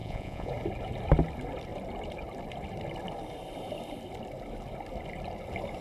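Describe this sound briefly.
Underwater sound through a camera housing: a steady low rush of water.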